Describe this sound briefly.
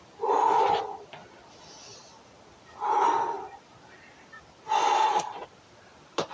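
A boulderer's forceful breaths of effort as he pulls through hard moves.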